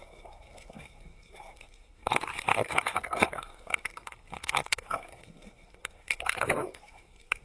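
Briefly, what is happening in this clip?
Water sounds heard underwater: a low muffled wash broken by three loud bursts of bubbling and splashing.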